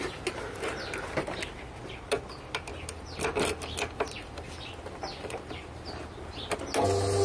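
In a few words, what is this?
motorcycle fuel pump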